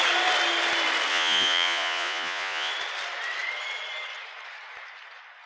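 Concert audience applauding, the applause fading out steadily to almost nothing by the end.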